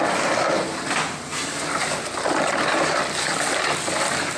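Wooden spoon stirring a liquid soap mixture of used cooking oil, caustic soda solution and powdered detergent in a plastic basin, sloshing with each stroke. The mixture is just beginning to thicken into soap.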